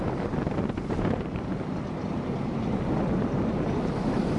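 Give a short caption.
Wind buffeting the microphone on a boat at sea, over the boat's engine.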